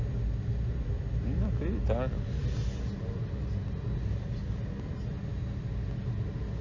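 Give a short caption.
Steady low rumble inside the cabin of an Airbus A321 airliner taxiing with its engines running, with a constant low hum under it.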